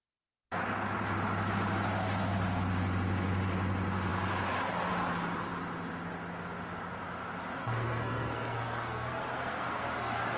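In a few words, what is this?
traffic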